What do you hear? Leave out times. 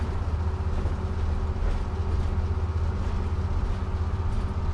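Cab interior of a 1948 GMC Silversides bus under way: its Detroit Diesel 6-71 two-stroke diesel running steadily, with road noise and scattered rattles from the body.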